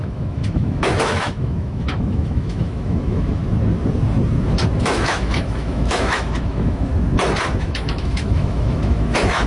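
Gunshots, about half a dozen sharp cracks at irregular intervals, from rifles fired toward a fishing boat as warning shots. They sound over the steady low rumble of the patrol ship's engine and the sea.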